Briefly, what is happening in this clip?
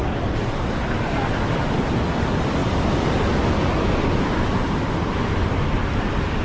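Small waves washing up on a sandy beach, with wind buffeting the microphone.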